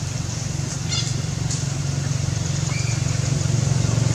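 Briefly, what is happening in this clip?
A motor vehicle engine running steadily off-screen, with a low hum that grows gradually louder as it approaches.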